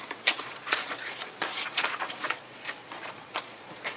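Pages of a handmade paper journal being turned and handled by hand: a string of irregular, light paper rustles and soft taps.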